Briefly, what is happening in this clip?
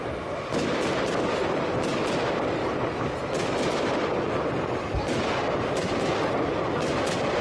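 Fireworks display.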